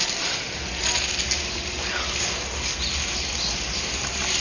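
Clear plastic wrapping on a new cricket bat rustling and crinkling as it is handled, in a few short bursts, the loudest at the start. A steady low rumble runs underneath from about a second in.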